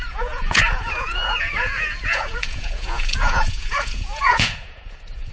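A pack of hunting dogs barks and yelps in pursuit of a wild boar. Two sharp cracks cut through, one about half a second in and a louder one shortly before the end.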